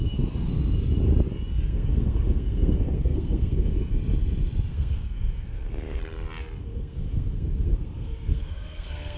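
Align T-Rex 550E electric RC helicopter flying overhead: the high whine of its motor and spinning rotor blades, the pitch bending up and down as it manoeuvres. Heavy wind rumble on the microphone runs under it.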